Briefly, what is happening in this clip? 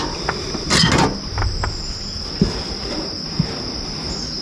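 Steady high-pitched insect chorus throughout.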